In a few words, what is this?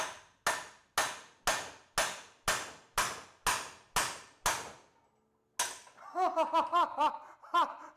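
hammer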